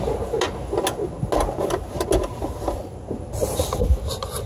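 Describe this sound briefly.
Glove box door of a 1993 Acura Legend being worked out of the dashboard.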